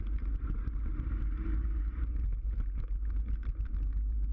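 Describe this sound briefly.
Mountain bike rolling fast down a dirt trail, filmed on a GoPro: a heavy, steady rumble of wind on the microphone and tyres on the dirt.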